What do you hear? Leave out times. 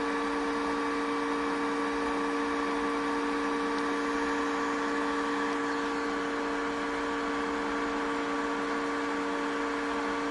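Steady electrical hum made of several fixed tones over a faint hiss, unchanging throughout.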